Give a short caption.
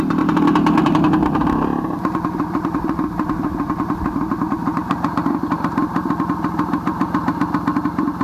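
Soviet Tula off-road motorcycle's two-stroke single-cylinder engine running.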